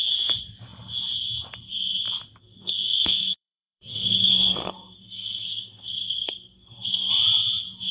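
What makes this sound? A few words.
fire alarm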